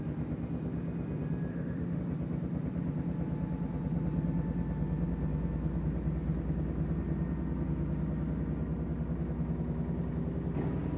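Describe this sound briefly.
Samsung front-loading washing machine running a spin, with a steady fast low rumble and a faint motor whine that slowly climbs in pitch.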